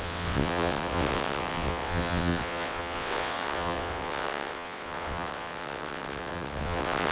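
Ocean swell surging and washing white against a rock ledge, with wind buffeting the microphone. The wash is loudest near the start, eases off in the middle and builds again near the end.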